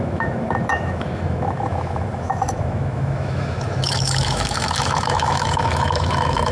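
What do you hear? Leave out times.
Tea poured from a clay gaiwan into a glass pitcher.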